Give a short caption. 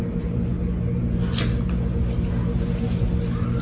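A small slip of paper being handled and bitten, with faint rustling and a few sharp crackles.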